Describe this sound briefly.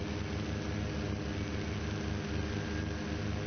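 Multirotor drone's motors and propellers humming steadily as it flies, picked up by its onboard camera.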